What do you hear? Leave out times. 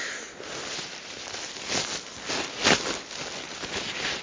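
Exped nylon pump sack rustling and crinkling as it is gathered full of air and squeezed down to inflate a sleeping mat. Irregular sharp crackles of the fabric, with a few stretches of steady hiss.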